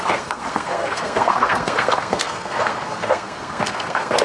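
Shallow stream water splashing and sloshing as several people wade and grope with their hands among the rocks, with scattered sharp splashes and knocks throughout.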